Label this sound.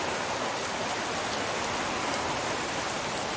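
rain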